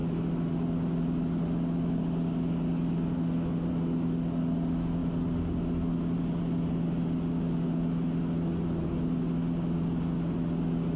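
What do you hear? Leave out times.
Cessna 150's Continental O-200 four-cylinder engine and propeller droning steadily in flight, heard from inside the small cockpit.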